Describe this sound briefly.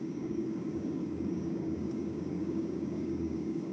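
Steady low hum inside the cabin of a Boeing 747-8 on the ground, its GEnx engines at idle.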